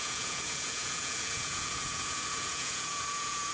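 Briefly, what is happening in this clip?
Belt grinder with a cork belt running while a steel knife blade is held against it on the contact wheel to refine a concave grind.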